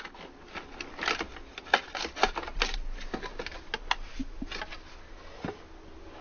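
Irregular sharp clicks, taps and light knocks of small electrical parts and hand tools being handled in a camper's wiring compartment, several a second.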